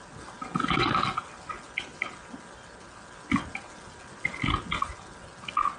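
Sporadic light knocks and clicks of wooden hive frames being shifted and set down in a beehive box, a cluster of them about half a second in and a few single ones later.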